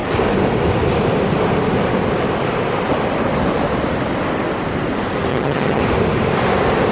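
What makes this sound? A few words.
sea waves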